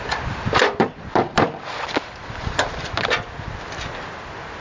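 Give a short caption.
Screwdriver backing out the screws that hold the door latch mechanism to a 1967 Ford Mustang's bare steel door shell: irregular scraping and rubbing with many small sharp clicks and knocks of metal.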